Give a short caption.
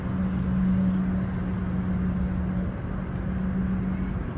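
An engine running steadily at one constant pitch, with a low rumble beneath it.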